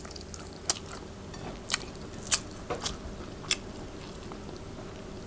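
A person chewing a hand-fed mouthful of rice and dried fish, with short wet mouth clicks and smacks at irregular moments, about one or two a second.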